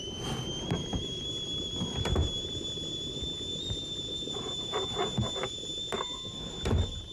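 Stovetop whistling kettle at the boil, giving a steady, high whistle that dies down near the end. It is punctuated by several sharp knocks, the loudest about seven seconds in.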